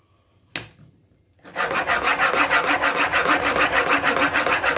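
Steel chisel bevel in a honing guide rubbed back and forth on a diamond sharpening plate in quick, even strokes, polishing the edge. It starts about one and a half seconds in and stops just before the end, after a single click about half a second in.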